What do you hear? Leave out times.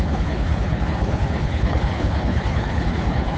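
MLW/Alco 251F 16-cylinder diesel prime mover of an LRC locomotive running steadily with a rapid, low exhaust beat, still warming up after a cold start.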